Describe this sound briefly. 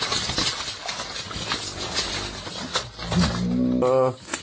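Dense crackling and rustling of water hyacinth leaves and stems as a hooked lembat catfish is hauled out of the weedy pond on a pole rod.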